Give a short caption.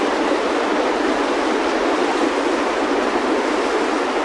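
Steady rushing of a fast-flowing river.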